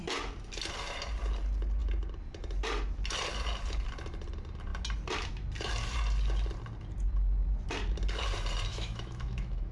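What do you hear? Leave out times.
Roasted peanuts scooped with a wooden spoon from a non-stick pan and tipped into a plastic jar.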